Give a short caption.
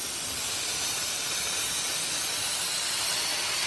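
CNC oxy-fuel cutting torch hissing steadily as its jet cuts through thick steel plate.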